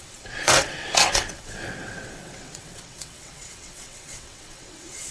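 Sharp clicks of a plastic model kit part and a hobby tool being handled during nub cleanup: one loud click about half a second in, two more close together just after, then faint light ticks.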